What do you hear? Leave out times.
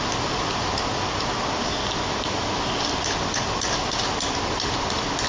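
Light, irregular metal clicks and ticks as the threaded reel-seat collars are screwed and tightened onto a Muzzy XD bowfishing reel.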